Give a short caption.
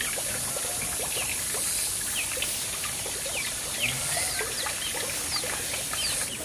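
Garden ambience.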